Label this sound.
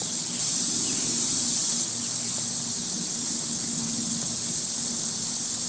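insects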